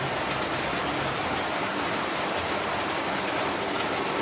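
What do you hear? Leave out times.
Steady rain falling, a constant even hiss that does not change.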